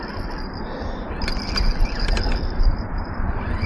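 Spinning reel being cranked to bring in a hooked fish: a faint, steady gear whir with a few sharp little clicks about one and a half seconds in, over low wind rumble on the microphone.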